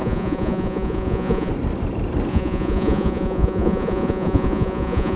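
Wind buffeting the microphone over the steady low rumble of a sportfishing boat's engines, with a short sharp noise near the end.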